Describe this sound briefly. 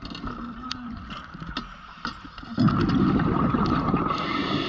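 A scuba diver's breathing heard underwater.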